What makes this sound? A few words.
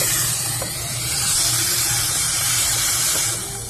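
frying food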